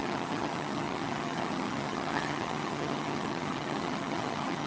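Fast-flowing mountain river rushing over stones: a steady, unbroken rush of water.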